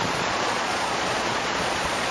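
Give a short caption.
Loud, steady rush of a waterfall and a stream tumbling over rocks.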